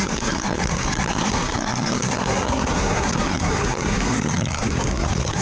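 Steady low rumble of car engine and road noise heard from inside a car's cabin in traffic, with a few faint clicks.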